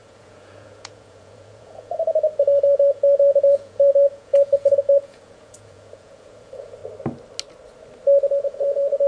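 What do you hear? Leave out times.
Morse code (CW) signals received on an Elecraft K1 transceiver: a single tone keyed on and off in dots and dashes, in three runs with short pauses between.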